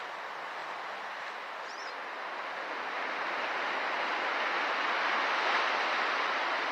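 Soft, steady natural outdoor noise, a hiss of wind or sea with no distinct events, swelling a little in the middle. A faint high chirp comes about one and a half seconds in.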